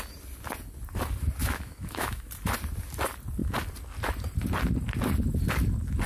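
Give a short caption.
Footsteps of a person walking at a steady pace on a dirt and gravel forest trail, each step a short crunch.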